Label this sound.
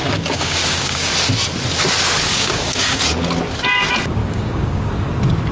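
ambient noise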